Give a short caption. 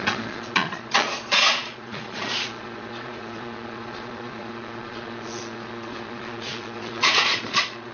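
Plates and dishes clinking and clattering as they are handled on a table, a string of separate knocks.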